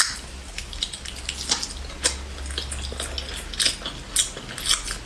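Biting and chewing a soft red jelly ball: irregular wet mouth clicks and squelches, several a second.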